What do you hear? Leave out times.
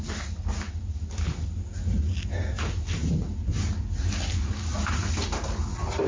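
Plastic-foam wrapping rustling and crinkling as an AV receiver is unwrapped and handled, with scattered knocks and taps.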